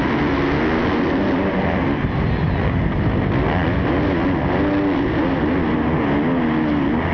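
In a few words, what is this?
motocross bike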